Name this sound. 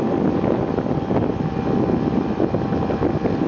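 wind noise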